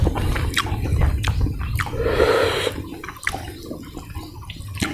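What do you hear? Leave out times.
Close-miked wet chewing and lip-smacking while eating rice and pork curry by hand.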